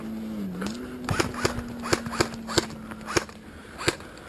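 Airsoft pistol firing single shots: about eight sharp cracks at uneven spacing, starting about a second in, under a steady low hum.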